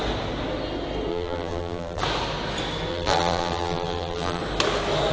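Badminton rackets striking the shuttlecock during a doubles rally: three sharp cracks, roughly one to one and a half seconds apart, over a murmur of voices.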